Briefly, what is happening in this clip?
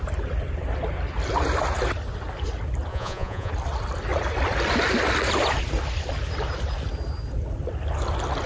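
Small waves lapping and washing onto a sandy shore.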